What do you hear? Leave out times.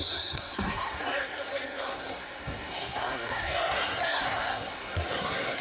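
A basketball game on a hardwood gym floor: a ball dribbling, with players' voices calling out throughout, heard in a large gym hall.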